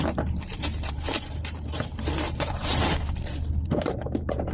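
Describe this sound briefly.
Clear plastic bag crinkling and crackling as it is torn open and pulled off a cardboard box, in irregular bursts of handling noise.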